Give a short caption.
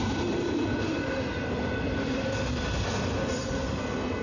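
Autorack freight cars rolling past at speed: a steady heavy rumble and clatter of steel wheels on rail, with thin high wheel squeal over it.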